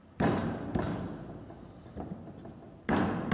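Several sharp knocks on a Splendor motorcycle engine's crankcase cover, each with a short ringing decay. The cover is being knocked to seat it. The loudest knocks are a close pair a little past two and a half seconds in.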